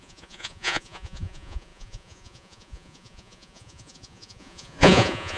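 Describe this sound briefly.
A few light clicks as the bolt of a Savage 12 FV 6.5 Creedmoor rifle is worked.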